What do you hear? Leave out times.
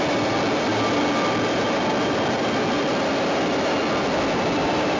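PZL Kania twin-turbine helicopter hovering, heard from the cabin: a loud, steady mix of turbine and rotor noise.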